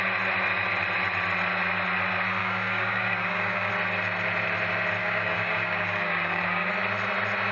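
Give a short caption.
GAUI QuadX quadcopter's electric motors and propellers whirring loudly and steadily, heard from on board the aircraft, the pitch shifting a little as the motors speed up and slow down in flight.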